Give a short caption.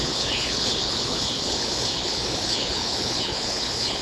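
A steady chorus of insects, like crickets, shrilling high.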